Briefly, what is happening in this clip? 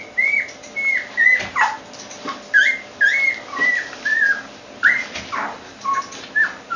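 One-week-old Border Collie puppies squeaking and whimpering.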